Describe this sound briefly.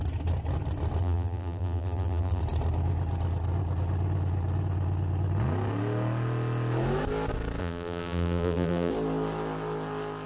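Drag race car engines running loud and steady at high revs.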